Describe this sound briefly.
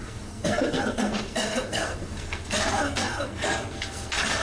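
A low steady drone.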